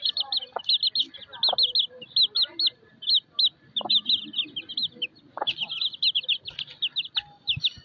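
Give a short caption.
A brood of chicks peeping without pause in rapid high cheeps.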